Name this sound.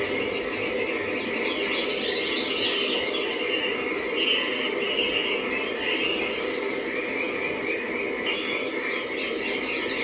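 insect chorus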